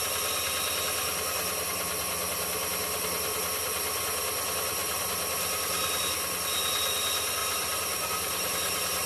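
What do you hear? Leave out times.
Benchtop band saw running steadily, its motor giving a low hum under a high whine, as a small piece of ash wood is fed through the blade.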